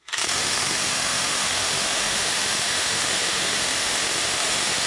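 Milwaukee M12 cordless palm nailer hammering rapid-fire against a steel anvil: a steady, fast buzz of blows that starts about a third of a second in and stops abruptly at the end.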